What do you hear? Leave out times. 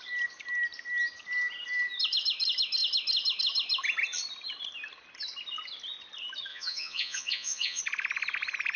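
Common nightingale singing: a string of varied phrases of rapid repeated notes, fast trills and whistles, separated by short pauses.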